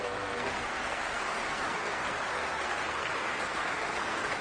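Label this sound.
applause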